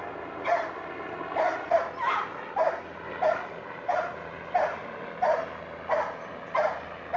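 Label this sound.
dog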